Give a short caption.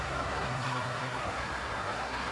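Container truck's diesel engine idling steadily, heard from inside the cab, with a faint high whine that rises and falls.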